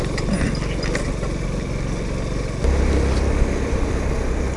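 Motorcycle engine running while riding, a steady low hum that grows louder about three seconds in.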